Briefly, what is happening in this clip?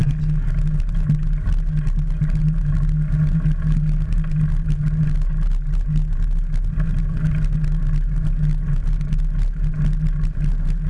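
Steady low rumble and hum from a camera mounted on a mountain bike's handlebars while riding a dirt and gravel track. This is wind and vibration noise from the ride.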